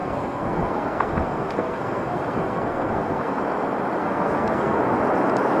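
Airbus A300-600ST Beluga's two turbofan jet engines roaring at takeoff thrust as the aircraft climbs out overhead, the roar growing louder as it passes.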